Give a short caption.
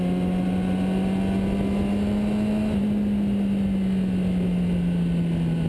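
Kawasaki Ninja motorcycle engine running under way with wind rushing past. The engine pitch rises and falls through the bends, with sudden steps at several gear changes.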